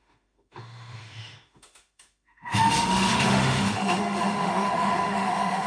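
Thermomix food processor chopping halved onions at speed 5: its blade motor starts about two and a half seconds in and runs loud and steady with a slightly rising whine. Before it comes a short, quieter whir and two clicks.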